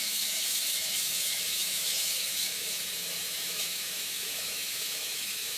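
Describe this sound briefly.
Kitchen tap running into a stainless steel saucepan.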